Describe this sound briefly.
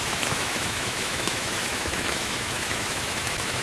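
Steady rain falling, an even hiss with a few louder single drops standing out.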